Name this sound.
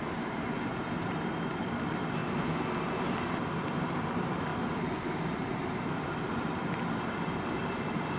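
boiling soup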